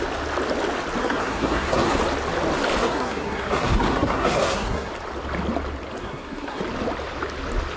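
Shallow creek water sloshing and splashing as someone wades through it on foot, loudest in surges between about two and five seconds in.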